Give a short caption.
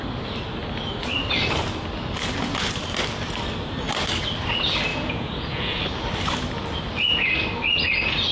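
Doves' wings clattering as several birds take off from a seed feeder.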